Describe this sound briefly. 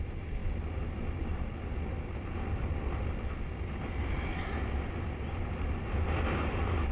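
Wind noise on the microphone of a camera riding on a moving bicycle: a steady low rumble and rush.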